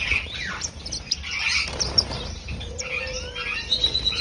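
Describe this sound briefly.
A cage of star finches chirping with many short, high calls while wings flutter as birds fly between perches. A few short, lower calls come in now and then.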